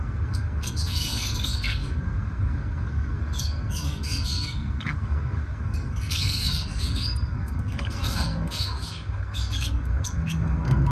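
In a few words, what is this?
lovebird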